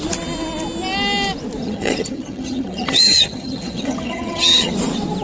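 Goats bleating: two short pitched bleats in the first second and a half. A louder, short high-pitched call about three seconds in and a fainter one near five seconds follow, over the background of the grazing herd.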